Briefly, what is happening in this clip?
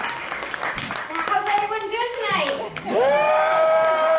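A small audience cheering: high whistles and whoops over scattered clapping, with shouted voices.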